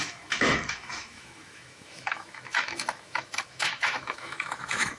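Irregular light clicks and taps of plastic being handled as a mouse and USB plugs are connected. The clicks come more often in the second half.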